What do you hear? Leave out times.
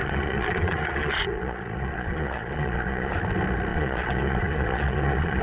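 Steady wind and road rumble picked up by a bicycle-mounted action camera while riding uphill.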